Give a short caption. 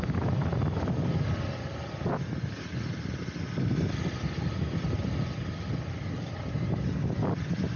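Motorcycle engine running steadily while riding, heard from the bike itself.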